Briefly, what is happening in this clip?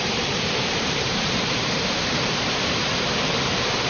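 Waterfall: water falling and splashing in a steady, unbroken rush.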